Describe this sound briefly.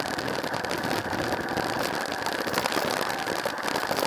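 Yamaha XT250's air-cooled single-cylinder four-stroke engine running steadily as the bike rides along a dirt road, with frequent clicks and rattles over the top.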